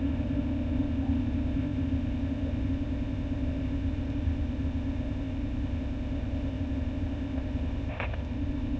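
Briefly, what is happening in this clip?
Steady low electrical hum of reef aquarium equipment such as the circulation and return pumps.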